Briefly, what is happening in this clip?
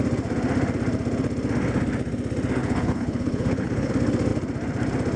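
Motorcycle engine running steadily at a constant cruise, over a steady rush of wind and road noise.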